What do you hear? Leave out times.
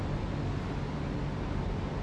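Hanoi Metro Cat Linh–Ha Dong line electric train running, heard from inside the car.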